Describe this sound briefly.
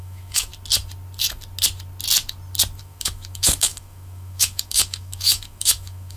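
A disposable lighter being struck over and over with the thumb, a series of sharp clicks.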